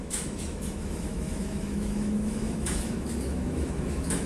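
Tram running, heard from inside the car: a steady low rumble with a faint hum that rises a little in pitch around the middle, and three sharp knocks or rattles.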